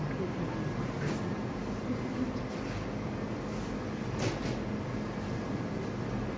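Steady background hum and rumble of an operating theatre's ventilation and equipment, with a single sharp click about four and a half seconds in.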